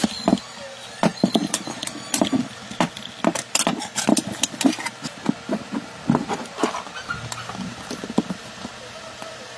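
Irregular clicks and knocks of hands handling stiff insulated wire, bending it around a ferrite ring coil on a wooden board. The taps come thick and fast for the first few seconds, then grow sparser.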